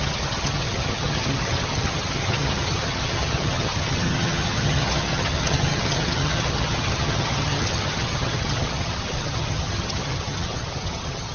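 Steady heavy rain falling, with a low rumble of thunder about four seconds in. The rain eases off slightly near the end.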